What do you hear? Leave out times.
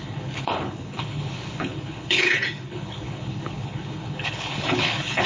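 A spatula scraping, rubbing and pressing a paratha on a hot iron tawa (griddle) in irregular strokes as it is fried and turned, over a steady low hum.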